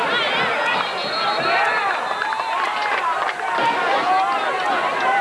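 Crowd of spectators talking over one another, a steady babble of many voices with no one voice standing out.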